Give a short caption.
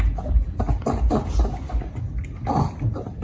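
Pug licking whipped cream out of a paper cup with its face pushed inside, making short, irregular wet licking sounds, while the cup shifts against the wooden tabletop.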